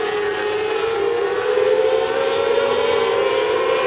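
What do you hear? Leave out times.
Several mini sprint race cars running flat out around a dirt oval, their engines making a sustained high whine that drifts slowly up and down in pitch as the cars go through the turns.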